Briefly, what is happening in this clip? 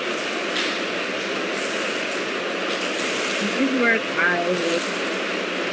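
Charcoal being crushed and ground with a wooden rolling pin on a tabletop.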